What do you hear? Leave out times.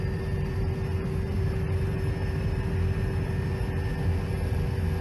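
Helicopter cabin noise heard from inside: the engine and rotor make a steady low drone, with a few held tones over it and a faint high whine.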